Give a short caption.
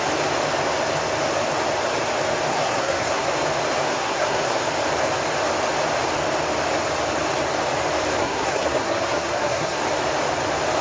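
Steady cabin noise of a Boeing 737-800 in flight, the rush of airflow and engines heard from inside the cabin.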